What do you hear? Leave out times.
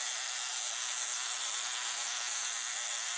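Wind-up fishing game toy running.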